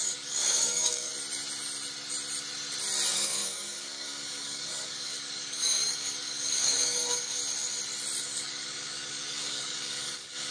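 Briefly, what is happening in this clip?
Wood lathe running with a steady motor hum while a spinning wooden spindle is sanded by hand, a rough rubbing hiss that swells and eases as the hands press on the wood.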